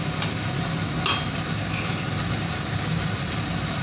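Metal spatula stirring and turning cooked rice in a large metal pan, scraping through the rice with a few clicks against the pan, the loudest about a second in, over a steady low hum.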